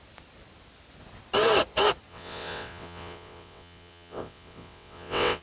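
Cordless drill/driver turning a screw into a doorbell mounting bracket on a door frame, run in short trigger bursts: two brief bursts about a second in, then a longer run of about a second near the end.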